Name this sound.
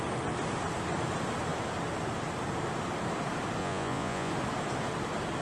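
rain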